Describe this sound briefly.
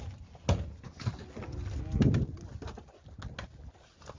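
Low, drawn-out animal calls.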